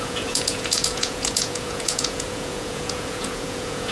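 Light clicking and tapping of a black pepper shaker shaken over a small plastic measuring spoon: a quick, irregular run of about a dozen clicks starting about half a second in and dying away after two seconds, with a few faint ticks later.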